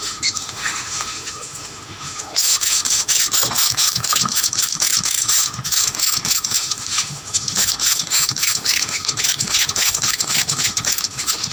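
Sprayer squirting liquid onto plant leaves in quick repeated hissing sprays, about two a second, starting about two seconds in.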